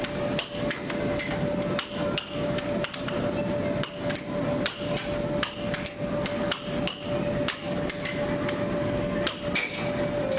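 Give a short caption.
Air hockey puck clacking against the mallets and the table's rails in a fast rally, sharp knocks at an irregular pace, over a steady hum.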